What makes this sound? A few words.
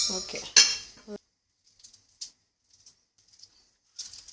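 steel bowl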